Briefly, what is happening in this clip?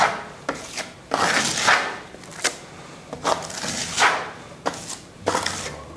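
Steel trowel scraping and spreading plaster across a wall in irregular, repeated strokes, some short and some drawn out, as the plaster is worked on randomly.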